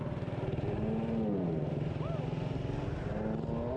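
Minibike's 212cc single-cylinder four-stroke engine, built to stage two with an aftermarket header pipe, running under the rider. Its pitch drops after about a second as the revs come off, then climbs again near the end as it pulls.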